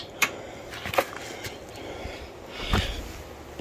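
A few faint, sharp clicks and light metallic taps in the first second and a half, then a brief soft rustle about three seconds in: small handling sounds of tools and parts during excavator maintenance.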